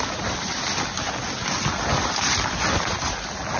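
Footsteps of a hiker with a backpack walking a forest trail through fallen branches, with scattered snaps and rustles of brush and twigs underfoot.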